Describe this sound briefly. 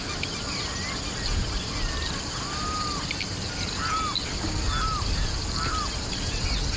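Many wild birds calling and singing over a steady high-pitched insect drone.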